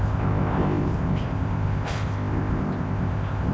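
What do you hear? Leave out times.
Steady low rumble of road traffic passing over the concrete bridge overhead.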